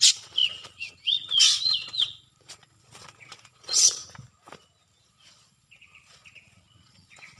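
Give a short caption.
Oriental magpie-robin (kacer) singing in short, warbled whistled phrases, several bursts with pauses between.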